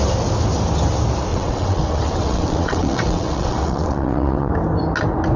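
Steady outdoor background rumble with a high hiss that stops about two-thirds of the way through, then a few light clicks and taps as a metal paint can and foam brush are handled.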